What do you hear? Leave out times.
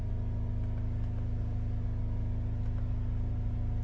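Holden Captiva 3.0 V6 engine running steadily at held-up revs, heard from inside the cabin. It runs rough on only three cylinders: cylinders 2, 4 and 6, a whole bank, are dead and do not fire.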